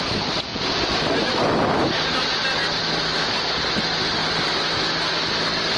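A boat engine running at a steady pitch under a loud rush of wind and water noise on the microphone; the engine hum stands out from about one and a half seconds in.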